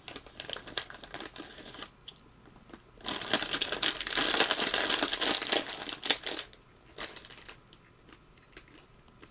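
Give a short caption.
A person chewing walnuts, with scattered crunching bites.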